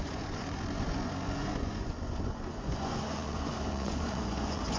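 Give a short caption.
Yamaha RX135's single-cylinder two-stroke engine running as the bike is ridden off-road, its pitch rising and falling with the throttle. Short knocks and rattles from the bike come in over the bumps.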